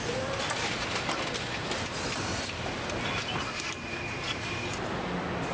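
Assembly-line machinery noise: a steady hiss and hum with scattered clicks, as a multi-spindle wheel nutrunner runs down a wheel's lug nuts. A faint high whine runs for a couple of seconds past the middle.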